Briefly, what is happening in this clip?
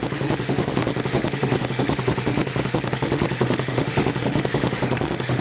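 Suzuki SV650S's 645 cc V-twin running steadily at idle through an aftermarket Micron exhaust can, a fast, even pulsing note heard right at the silencer outlet.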